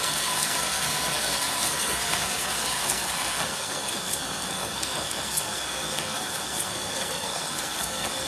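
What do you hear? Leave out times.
Small engine of a quarter-scale working model Nuffield 10/60 tractor running steadily, driving the working mechanism of a quarter-scale Massey 701 baler.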